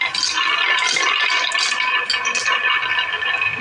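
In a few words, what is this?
marbles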